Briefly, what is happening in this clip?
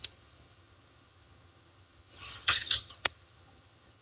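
Short clicks and knocks of parts and tools being handled.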